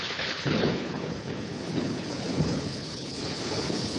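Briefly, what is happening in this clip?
Heavy rain falling steadily, with low thunder rumbling in several swells underneath.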